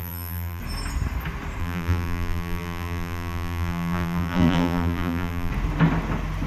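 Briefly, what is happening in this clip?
Garbage truck's diesel engine working at a distance.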